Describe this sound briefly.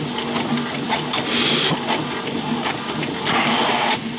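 Canon G3411 and Epson L132 ink-tank inkjet printers printing in fast mode: the print-head carriage shuttles with a pulsing motor hum and regular clicks.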